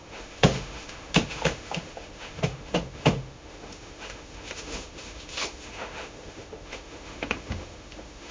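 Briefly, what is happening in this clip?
Irregular knocks, taps and scuffs as a child puts on her shoes on a bench.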